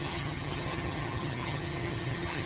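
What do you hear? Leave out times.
Steady low rumble of a commercial kitchen's exhaust hood fans running.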